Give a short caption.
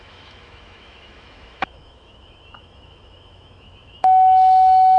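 Railroad radio traffic heard through a scanner: three quick touch-tone (DTMF) beeps.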